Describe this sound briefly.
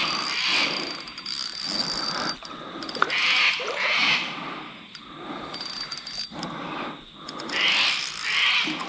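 Spinning reel ratcheting in short, repeated bursts while a hooked carp is played close in.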